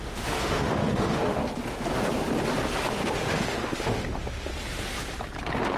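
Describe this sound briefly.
Plastic trash bags rustling and crinkling as their contents are rummaged through, in an irregular crackling rush.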